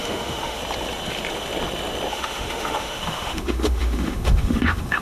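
Hot water poured from a kettle into a pour-over coffee filter, a steady pouring hiss. Then a knife cutting through a toasted croissant sandwich, with a run of sharp taps and scrapes of the blade on the plate.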